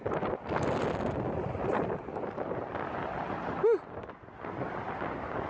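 Wind buffeting the microphone in a steady rumble. About three and a half seconds in there is one short, loud squeak that rises and falls in pitch.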